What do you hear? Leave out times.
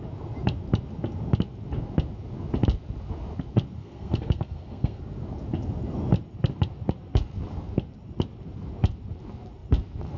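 Aerial firework shells bursting in quick, irregular succession.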